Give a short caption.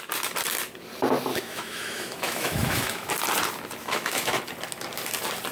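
Plastic food packaging crinkling and rustling in handled spells: bags of shredded cheese and frozen ravioli. Scattered light clicks and knocks come through.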